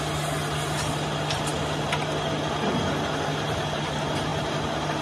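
A steady hum from some machine or engine running nearby, with a couple of faint tool ticks.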